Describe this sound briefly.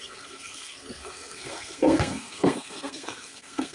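Kitchen clatter.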